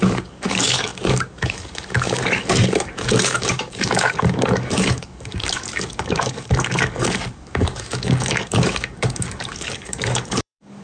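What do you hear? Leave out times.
Hands squeezing and kneading wet slime, close-miked: squelching with a dense run of small pops and crackles as air bubbles burst.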